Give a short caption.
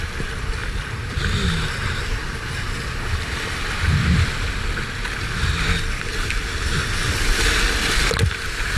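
Flooded river rapids rushing and splashing around a kayak as it is paddled through whitewater, with irregular low thumps of water and paddle strokes.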